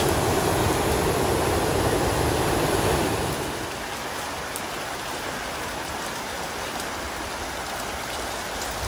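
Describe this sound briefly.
Tahquamenon Falls' tannin-brown water rushing over the ledges in a loud, steady, full-bodied rush.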